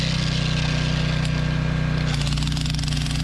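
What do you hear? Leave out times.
Mophorn 3600 W electric demolition hammer running continuously, its bull-point chisel hammering rapidly into concrete.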